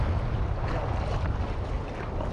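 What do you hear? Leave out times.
Wind buffeting the microphone in irregular low gusts over the steady wash of surf on the shore.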